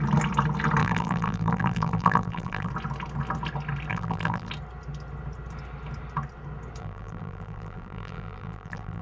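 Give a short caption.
Water draining out of the freshly cut end of a copper supply pipe, trickling and dripping into a catch container.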